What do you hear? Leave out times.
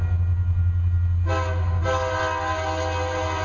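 Approaching diesel freight locomotives, a Union Pacific SD70M and a CSX C40-8W, blowing a multi-tone air horn for a grade crossing over a steady low engine rumble.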